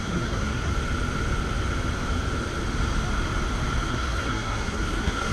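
Steady roar of a small jump plane's engine and the rushing air inside the cabin with the jump door open, with a steady high hum running through it.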